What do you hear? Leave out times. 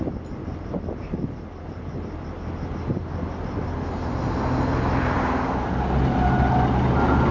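Excavator's diesel engine running steadily, with road traffic passing and swelling.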